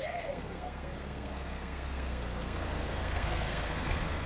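Low, steady engine rumble of a vehicle in the street, swelling a little and then easing off. A pigeon coos briefly at the start.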